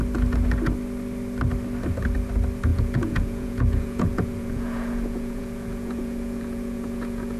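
Keys tapped on a computer keyboard: a quick run of clicks over the first four seconds or so, then they stop, leaving a steady hum in the background.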